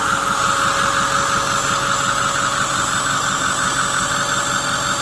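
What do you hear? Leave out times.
2008 Ford F-350's 6.4L V8 diesel running, driving the hydraulics of a Kargo King roll-off hoist as the steel flat bed is raised.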